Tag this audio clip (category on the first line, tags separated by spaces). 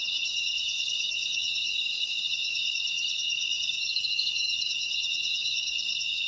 Soundscapes > Nature
ambience crickets field-recording insects korea night rural summer yeongdong